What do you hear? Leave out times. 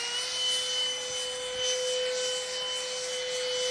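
Electric ducted fan of a model F-22 Raptor jet (Wemotec Midi Fan driven by a Mega brushless motor) whining.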